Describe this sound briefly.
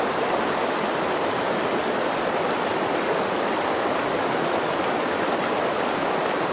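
Forest river flowing: a steady, even rush of running water that does not change.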